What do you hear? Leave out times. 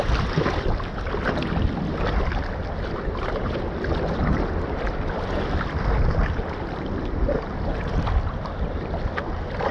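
Choppy sea water sloshing and slapping right at the microphone, with wind buffeting it and irregular splashes throughout.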